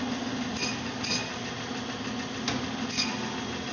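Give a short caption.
Meat band saw running with a steady hum.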